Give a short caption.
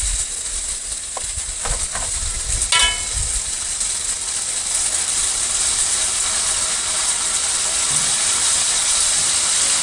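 Chili anchovy sambal sizzling in oil in a wok, with a metal spatula scraping and clinking against the wok as it is stirred.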